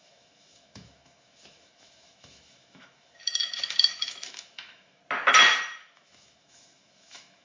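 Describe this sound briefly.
Soft scattered taps and rubs of hands pressing and flattening dough on a countertop.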